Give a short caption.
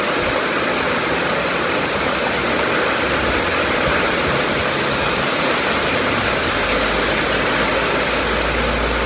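Heavy rain falling steadily, with runoff streaming off the edge of a roof, an even hiss throughout.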